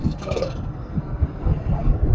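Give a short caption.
Night street traffic heard from a moving ride: an uneven low rumble of wind on the microphone and motorbike engines.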